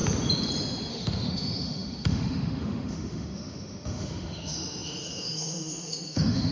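Basketball being played on a sports hall court: trainers squeak on the floor in many short, high squeals of shifting pitch, and the ball bounces and knocks a few times. It all rings in the large hall.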